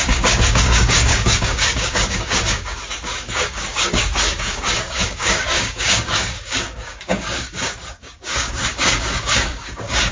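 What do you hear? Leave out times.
A hand rubbing across a large stretched canvas, working the paint in a quick, steady run of scraping strokes.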